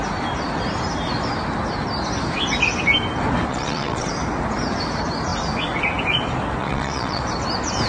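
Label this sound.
bird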